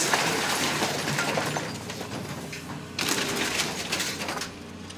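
Excavator demolishing a building: debris crunching and clattering with many sharp cracks over a low steady engine hum, fading out near the end.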